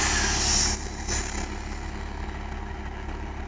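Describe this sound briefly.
Semi-truck's diesel engine idling steadily.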